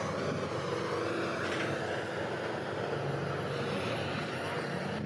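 Steady vehicle noise from a car or truck driving: an even road hiss with a low engine drone underneath.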